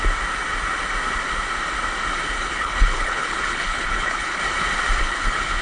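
Steady rush of waterfall water splashing down a rock face, with low uneven rumbles on the microphone and a single knock about three seconds in.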